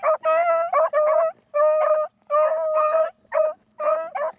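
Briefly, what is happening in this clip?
Beagles baying on a rabbit's scent trail.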